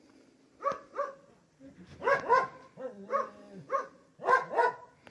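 A dog barking: about eight short, sharp barks, several in quick pairs.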